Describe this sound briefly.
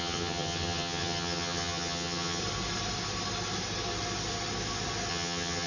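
Steady hiss and low hum around a standing steam locomotive and its train.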